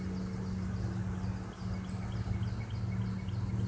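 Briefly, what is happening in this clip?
A steady low motor hum from an unseen machine.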